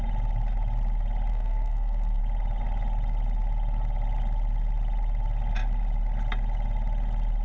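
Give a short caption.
Polaris RZR side-by-side's engine under way on a rough dirt trail.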